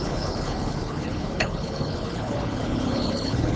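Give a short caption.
Steady background rumble and hum of a busy street stall.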